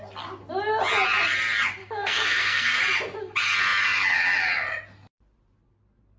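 Loud screaming cries: a few short wavering calls, then three long, loud screams of about a second each, cutting off suddenly a little after four and a half seconds in.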